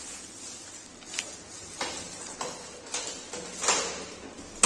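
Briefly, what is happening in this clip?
A few scattered knocks and clicks at an apartment entry door.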